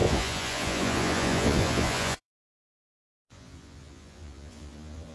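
Heavy storm rain and wind hissing hard against the microphone, cut off abruptly by about a second of dead silence. Then quieter steady rain with a low hum underneath.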